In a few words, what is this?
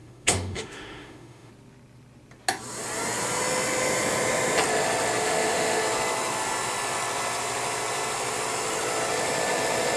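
film projector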